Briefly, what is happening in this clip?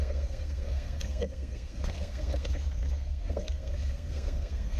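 Mountain bike riding through mud and puddles: a steady low rumble of jolting and wind on the bike-mounted camera's microphone, with tyres hissing and squelching through wet mud and occasional knocks from bumps.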